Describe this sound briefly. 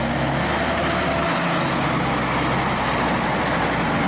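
RÁBA-Steiger articulated tractor's diesel engine running, with a high whistle that rises and falls in pitch as the revs change.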